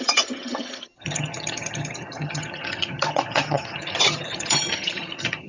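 Curry gravy in a metal pot being stirred with a metal ladle: faint liquid sloshing and bubbling, with scattered sharp clicks of the ladle against the pot, the loudest near the end.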